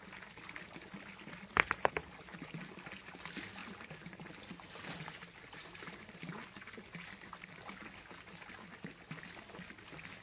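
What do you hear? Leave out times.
Small garden-pond fountain splashing steadily as its jet falls back into the water.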